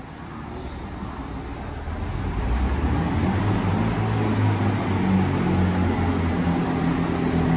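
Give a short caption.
Diesel multiple unit's engines running with a steady low drone as the train pulls out of the platform.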